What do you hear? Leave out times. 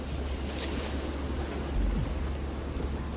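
Wind buffeting the microphone.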